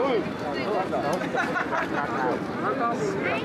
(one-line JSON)
{"title": "Hamburg, Deutschland - Tourists drinking", "date": "2019-04-19 15:00:00", "description": "Binnenalster, Alsterpavillon. The Außenalster river is like a big lake. It’s extremely traveled by tourists. This is a short walk in the middle of a devastating mass tourism. Huge amounts of tourists drinking, people in the bars, regular calls from tourist boats.", "latitude": "53.55", "longitude": "9.99", "altitude": "4", "timezone": "Europe/Berlin"}